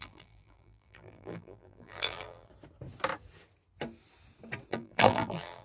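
Thermostat housing and coolant pipe on a Rover K-series engine being wiggled and levered loose: scattered clicks, knocks and short scrapes of parts and hoses, with the loudest scrape about four and a half seconds in.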